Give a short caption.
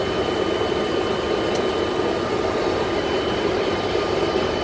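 Steady flight-deck ambient noise of a Boeing 747-400 with its engines at idle: an even hum and hiss of engines and ventilation, with two faint high whines running through it.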